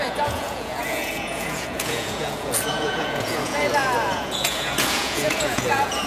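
Badminton rally in a large hall: several sharp racket hits on the shuttlecock, and shoes squeaking briefly on the court floor near the middle, over background chatter.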